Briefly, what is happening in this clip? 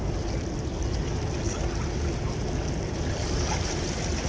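Steady seaside ambience: low wind rumble on the microphone and sea noise, with a faint steady hum underneath.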